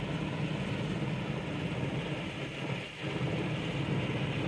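UH-60 Black Hawk helicopter hovering overhead: steady rotor and turbine noise, briefly dipping about three seconds in.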